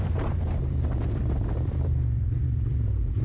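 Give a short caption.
Motorcycle engine running steadily while riding.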